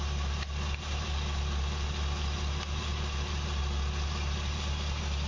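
1979 Ford Bronco V8 idling steadily, heard up close under the hood; the engine is running with a miss. A couple of faint clicks sound about half a second in.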